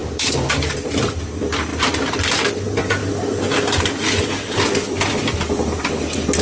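Blocks of dry rice vermicelli (bihon) and their plastic packet being handled over a pot: scattered crackles and crinkles, a few sharper snaps, over a low steady hum.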